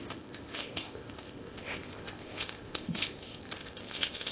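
Foil wrapper of a Goodwin Champions trading-card pack crinkling in the hands with scattered crackles, then being torn open in a denser rip about four seconds in.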